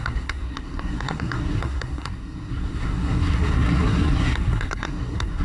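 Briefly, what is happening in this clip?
Motorcycle engine running under way, its pitch rising and falling with the throttle, with wind buffeting and crackling on the microphone.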